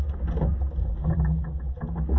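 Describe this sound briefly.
Boat engine rumble with water splashing and sloshing against the hull, and scattered knocks and rattles on deck.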